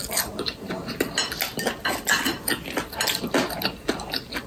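Close-up chewing of a fried dumpling: faint, irregular wet mouth clicks and smacks, a few of them louder.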